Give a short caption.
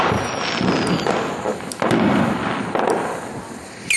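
Fireworks and firecrackers going off in a rapid run of sharp bangs and crackles.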